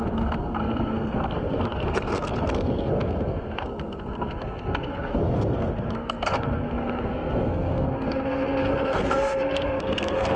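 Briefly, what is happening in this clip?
Electric bike under way on pavement: a steady motor whine over wind and tyre rumble, with short rattles from the loosely held handlebar camera.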